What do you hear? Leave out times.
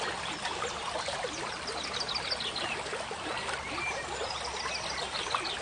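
Steady sound of running water, like a trickling stream.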